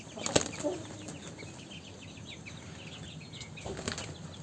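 One-month-old kampung × Bangkok cross chickens peeping faintly, many quick high chirps in a row, with two short bursts of noise, about half a second in and about four seconds in.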